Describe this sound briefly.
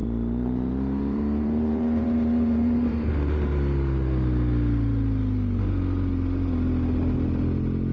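BMW R1250GS Adventure's boxer-twin engine under way.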